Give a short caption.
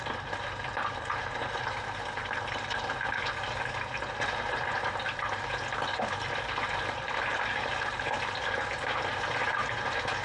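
Karaage chicken deep-frying in a pot of oil: a steady sizzle dotted with crackles that grows slowly louder.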